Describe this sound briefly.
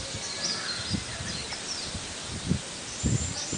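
Small birds chirping and calling on and off over a low outdoor background, with irregular low thumps on the microphone.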